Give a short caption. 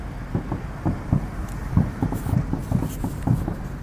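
Distant fireworks shells bursting: an irregular run of dull booms over a low rumble.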